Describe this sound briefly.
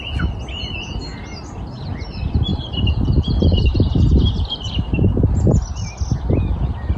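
Wild birds chirping and singing over low, gusty wind noise on the microphone.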